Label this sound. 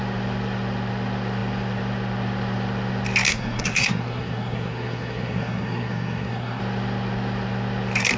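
projector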